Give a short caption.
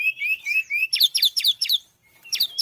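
A caged blue flycatcher (tledekan) singing in full voice: a long run of varied, rapid high whistled phrases, quick trills and twitters, with short pauses between bouts.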